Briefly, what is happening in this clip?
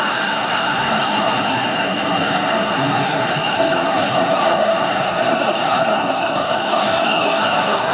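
Endeavor Air CRJ regional jet's twin rear-mounted CF34 turbofans running as it taxis past after landing.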